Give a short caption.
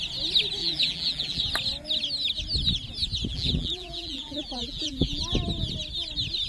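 A crowd of baby chicks peeping all at once: a dense, unbroken chorus of high cheeps with no pause.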